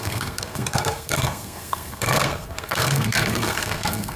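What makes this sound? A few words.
clicks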